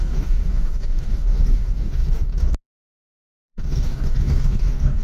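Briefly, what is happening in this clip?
Loud, steady low rumble of a vehicle driving on an unsealed dirt road, heard from inside.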